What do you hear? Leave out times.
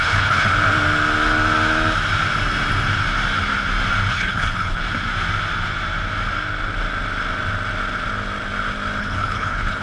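Pit bike's single-cylinder engine accelerating hard.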